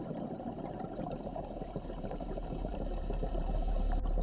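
Underwater gurgling and crackling water noise picked up by a diver's camera, with a deep low drone swelling in over the second half.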